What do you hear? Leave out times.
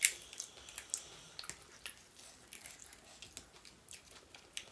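Crisp puri shell crackling as it is cracked open and pressed into the pea filling.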